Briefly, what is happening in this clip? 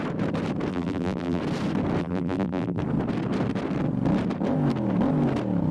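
Yamaha FZ-07's parallel-twin engine running as the motorcycle rides in traffic, with wind buffeting the microphone.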